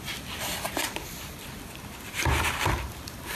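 Pages of a children's finger-puppet board book being handled and turned: a faint rustle about half a second in, then two soft thumps near the end.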